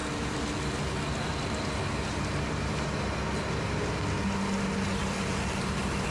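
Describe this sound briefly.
Engine running at a steady low drone over general outdoor noise, its hum shifting slightly in pitch now and then.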